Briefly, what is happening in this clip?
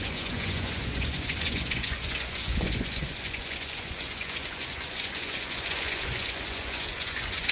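Rain falling steadily in a thunderstorm, with thunder rumbling several times.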